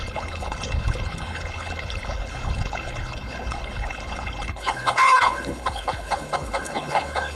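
Chickens: a stretch of quiet yard background, then one loud, short squawk about four and a half seconds in, followed by a run of quick clucks repeating a few times a second.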